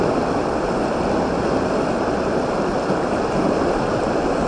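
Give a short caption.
Steady rushing of fast, shallow river water running over a rocky riffle.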